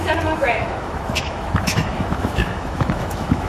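Hoofbeats of a horse cantering on the sand footing of an arena: soft, uneven thuds as it passes close by. A faint voice is heard in the first second.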